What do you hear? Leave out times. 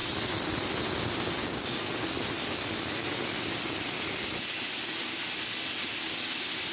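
Steam hissing out of a Goley Plus stainless-steel vertical autoclave's release valve as the chamber is vented.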